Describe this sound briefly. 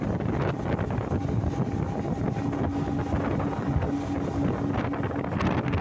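Speedboat running at speed: the steady hum of its outboard engine under wind buffeting the microphone and the rush of the churning wake and spray.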